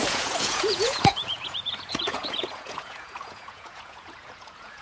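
A splash of water right at the start that settles over a second or two into gently running stream water, with birds chirping briefly about one and a half to two and a half seconds in.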